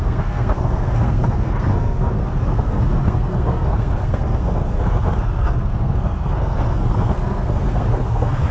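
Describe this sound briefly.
Wind buffeting the microphone of a camera on a moving bicycle: a loud, steady low rumble of rushing air with no break.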